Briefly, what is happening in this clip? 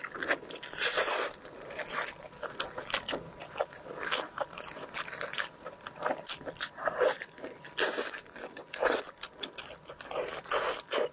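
Wet chewing, biting and lip-smacking on braised pork knuckle, with squelches as gloved hands tear the soft skin and meat apart. The clicks and smacks come densely and irregularly the whole time.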